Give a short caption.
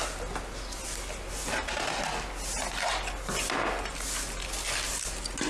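Foil seal being torn and peeled off the mouth of a plastic jar of rice: crinkling, with several sharp clicks and knocks as the jar is handled.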